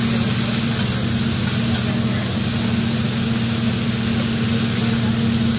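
Food sizzling on a hot griddle over a steady low hum.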